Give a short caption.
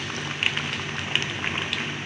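Hot oil sizzling steadily around breaded vegetable bread patties frying in a pan.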